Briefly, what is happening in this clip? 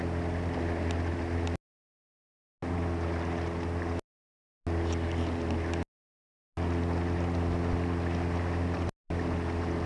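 Small boat's motor running at a steady speed, a low, even drone. The sound cuts out completely for brief moments several times.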